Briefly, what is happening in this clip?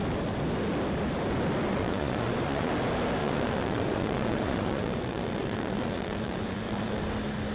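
Onboard sound of a Multiplex FunCub radio-controlled plane in flight: its electric motor and propeller running steadily under a loud, even rush of propeller wash and airflow over the camera's microphone. A faint motor tone shifts slightly in pitch as the plane manoeuvres.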